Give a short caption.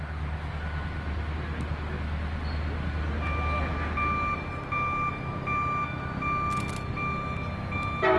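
Norfolk Southern diesel locomotive approaching.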